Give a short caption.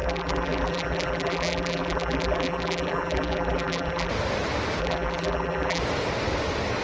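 Whitewater rapids on the Deschutes River rushing steadily, an unbroken wash of water noise.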